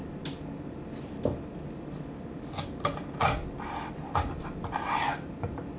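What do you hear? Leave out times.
Chef's knife cutting red chillies on a bamboo cutting board: scattered knocks of the blade on the wood as the chillies are split and deseeded, three of them sharp.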